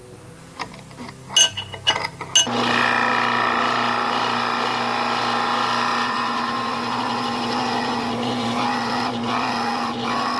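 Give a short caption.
A few light metal clicks and knocks as a steel C-clamp is set.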